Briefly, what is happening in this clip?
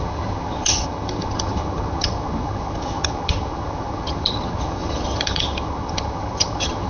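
Small plastic model-kit parts being handled and pressed together by hand.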